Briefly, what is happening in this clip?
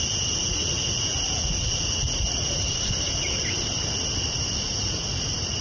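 Steady, shrill chorus of forest insects in several high-pitched layers.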